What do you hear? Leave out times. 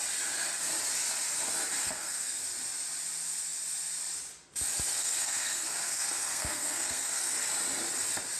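Hypertherm Powermax 65 plasma torch cutting steel plate on a CNC table.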